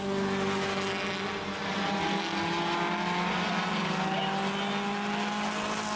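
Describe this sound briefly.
Four-cylinder stock cars racing around an oval, several engines at once, their pitch rising and falling again and again as the drivers accelerate down the straights and lift for the turns.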